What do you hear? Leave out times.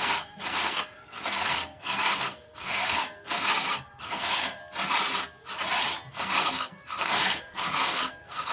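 Two-man crosscut saw being pulled back and forth through a freshly felled tree trunk, each stroke a rasp of the teeth in the wood.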